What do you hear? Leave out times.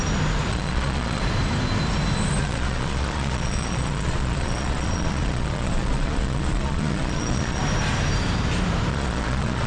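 Steady road traffic noise from a busy city street: a continuous low rumble of cars, buses and motorbikes, heard from an elevated walkway above the road.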